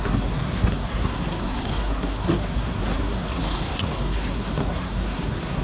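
Kittens purring: a faint, steady low rumble close to the microphone, with a few soft clicks over it.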